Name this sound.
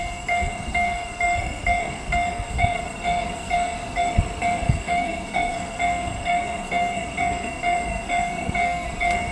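crossing bell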